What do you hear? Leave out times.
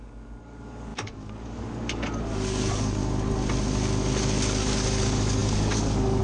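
An engine running steadily under load.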